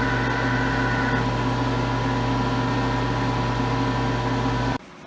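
Bridgeport R2E3 Boss 8 CNC mill running while it homes its axes: a steady hum with several high whining tones. The highest tones drop out about one and a half seconds in, and the whole sound cuts off suddenly about four and a half seconds in.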